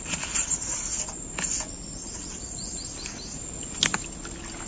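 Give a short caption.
Steady high-pitched insect chorus, with scattered clicks and small splashes from hands washing cut fish pieces in a steel bowl of water.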